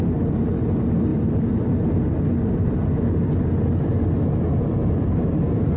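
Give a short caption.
Steady in-flight cabin noise of an Airbus A320: a loud, even rumble of engines and airflow.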